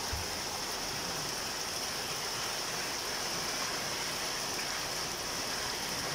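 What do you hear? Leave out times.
Heavy rain pouring down onto wet ground and standing water, a steady hiss.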